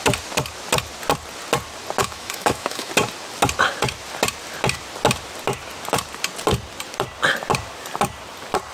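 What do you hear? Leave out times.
A hatchet chopping into the bottom end of an upright log, trimming it to fit into a log wall.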